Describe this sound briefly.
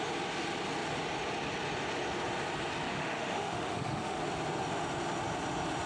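Twin-engine Airbus A320-family jet airliner taxiing, its turbofan engines giving a loud, steady whine and rush with no spool-up.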